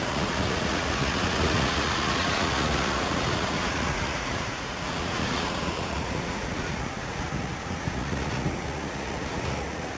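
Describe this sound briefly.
Airflow rushing over the microphone of a camera mounted on a Doppelraab glider in flight: a loud, steady rush of wind noise with faint wavering whistles.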